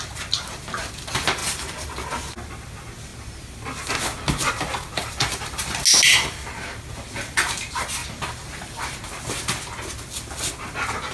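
Dog panting softly with faint irregular ticks, and one short loud hissing burst about halfway through.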